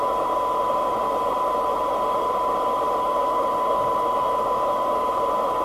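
FM CB receiver's speaker playing the signal generator's steady 1 kHz test tone over a band of hiss, as it would during receiver alignment with a SINAD meter while an IF coil core is being trimmed.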